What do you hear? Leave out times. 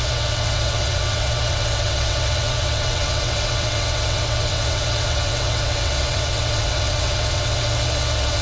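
Water pressure booster pump's electric motor running steadily with a hum, building pressure toward its 50 PSI cut-out.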